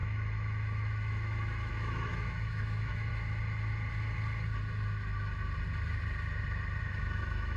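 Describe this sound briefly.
Honda Transalp 650's V-twin engine running steadily while the motorcycle is ridden.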